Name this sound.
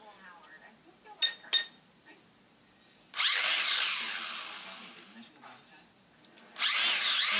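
quadcopter motors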